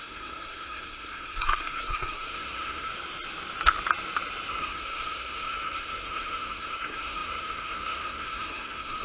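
Underwater camera sound: a steady hiss with a faint steady whine, broken by two short clusters of sharp clicks and knocks about two and four seconds in, at the moments a summer flounder attacks a white bucktail jig on the sand.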